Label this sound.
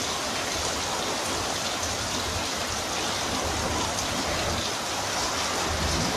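rain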